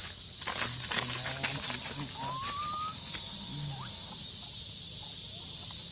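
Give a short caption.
Steady high insect drone.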